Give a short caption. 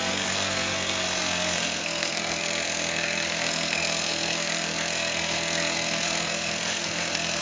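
Small Honda GX35 four-stroke engine of a mini garden tiller running steadily.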